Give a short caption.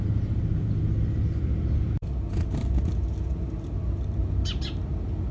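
A steady low rumble like distant machinery or an engine, with a few short, high bird chirps over it.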